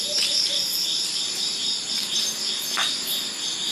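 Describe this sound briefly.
Crickets chirping in a faint, steady chorus of rapid high pulses.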